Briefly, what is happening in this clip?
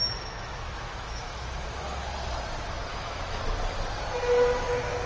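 Busy city street traffic.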